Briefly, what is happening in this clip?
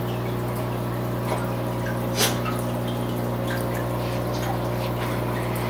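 Aquarium running: a steady low hum from its pump or filter, with scattered small drips and splashes of water at irregular moments.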